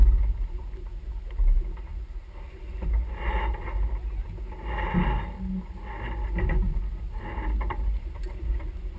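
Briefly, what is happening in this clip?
Sailing yacht under way: wind buffeting the microphone as a steady low rumble, with water rushing along the hull and irregular louder bursts of deck noise.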